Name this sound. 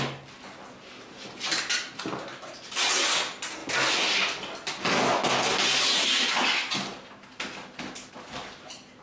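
packing tape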